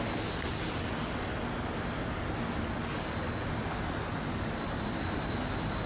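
JR East E926 East-i Shinkansen inspection train pulling away along the station tracks, a steady low rumble of its running.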